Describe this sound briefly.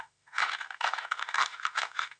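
Small toy packet being torn open and its wrapper crinkled by hand, in bursts of rustling and tearing.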